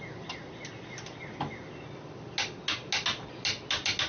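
Hand ratchet wrench clicking as it is swung back and forth, tightening bolts on a tire machine's turntable. Faint ticks at first, then from about halfway a quick run of loud, sharp clicks, a few a second.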